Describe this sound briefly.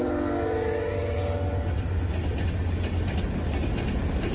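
Freight locomotive air horn sounding a long chord, growing louder as the train approaches.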